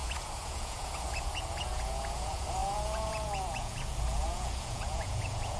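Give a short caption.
Atlantic puffins calling: several drawn-out calls that rise and fall in pitch.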